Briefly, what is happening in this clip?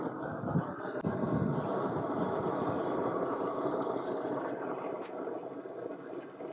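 A propane grill-gun torch lighting lump charcoal.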